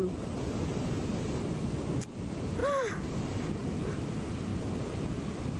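Steady, loud rushing noise. About three seconds in, a sharp click comes just before a brief pitched sound that rises and falls.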